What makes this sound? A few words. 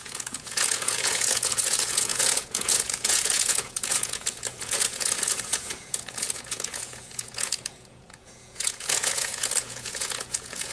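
crisp packet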